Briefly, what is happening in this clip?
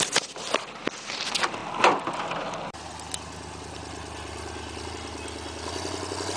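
A few sharp knocks and clicks.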